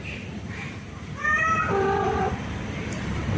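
A domestic cat meowing once, about one and a half seconds in. The call lasts about a second and starts higher, then drops lower partway through.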